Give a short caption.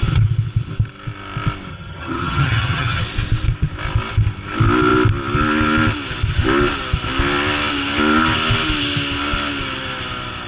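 Mini quad's small engine revving up and down over and over as it is ridden hard along a rough trail, with clatter and knocks from the bumps.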